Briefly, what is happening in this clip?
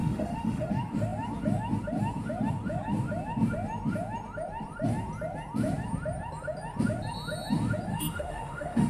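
A vehicle siren wailing in a fast yelp.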